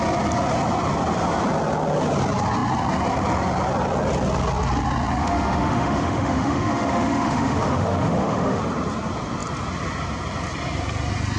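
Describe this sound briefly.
Motor vehicle traffic.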